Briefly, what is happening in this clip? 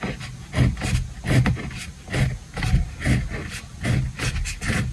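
Pen drawing on paper: faint, short, irregular scratching strokes as lines and small boxes are drawn.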